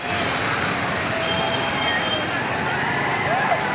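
Busy street noise: many voices of a crowd mixed with motorbike traffic, steady throughout.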